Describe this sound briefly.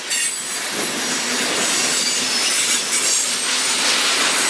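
Freight cars of a CN freight train rolling past on the near track: steady wheel-on-rail rumble and clatter.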